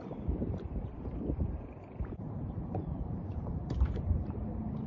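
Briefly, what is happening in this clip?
Uneven low rumble of wind on the microphone and water around a boat hull on open water, with scattered small clicks and knocks.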